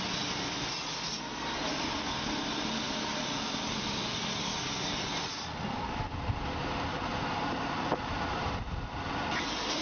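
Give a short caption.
Wood-Mizer LT35 portable band sawmill running steadily between cuts.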